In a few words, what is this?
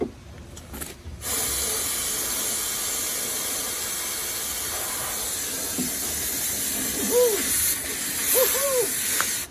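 spray can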